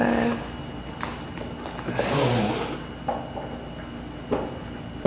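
A short held vocal sound at the start, then handling of a cardboard box as a tripod in its bag is taken out: a brief scraping noise in the middle and a sharp knock near the end.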